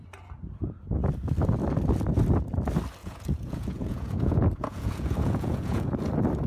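A hand rummaging through a plastic bin liner inside a street waste bin, the plastic rustling and crackling, with wind noise on the microphone.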